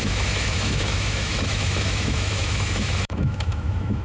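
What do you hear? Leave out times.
Heavy rain and floodwater heard from inside a car creeping through standing water: a continuous rush of rain and water swishing under the tyres over the car's low rumble.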